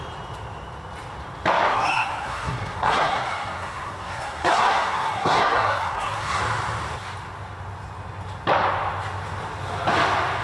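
Padel rally: the ball struck back and forth by padel rackets, about six sharp pops at irregular intervals, each echoing in the covered court.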